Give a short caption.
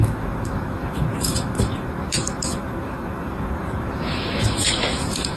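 Utility knife blade carving a pressed cube of crunchy, crumbly soap: faint, crisp crunches and clicks as flakes and crumbs break off, in irregular bursts with short pauses.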